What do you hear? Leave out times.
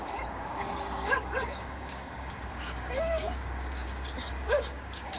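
Dogs whining and yipping in many short calls that rise and fall in pitch: an excited greeting of someone they know. A steady low rumble runs underneath.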